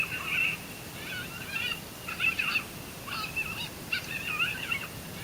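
A group of coyotes yipping and howling: high, wavering calls that break off and start again several times.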